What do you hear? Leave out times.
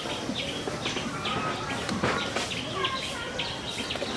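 Small birds chirping and calling in quick, repeated high notes, with a few short sharp knocks mixed in.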